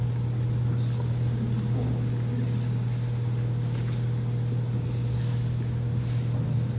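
A steady low hum fills the hall, with a faint thin tone above it. A few soft footsteps or shuffles sound over it.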